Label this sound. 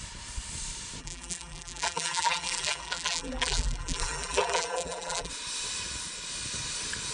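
scraping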